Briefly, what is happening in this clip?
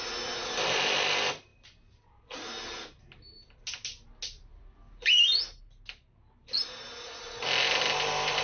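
Handheld power drill running in repeated runs against wall board.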